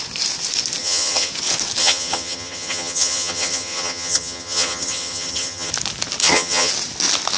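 Plastic wrapping on a DVD box set crinkling and crackling as it is handled and pulled off, with a couple of sharper crackles, the loudest near the end.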